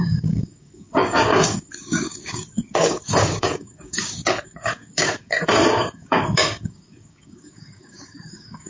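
Spatula scraping and knocking against a pan while stirring vegetables in sauce: a run of irregular clinks and scrapes that stops about six and a half seconds in.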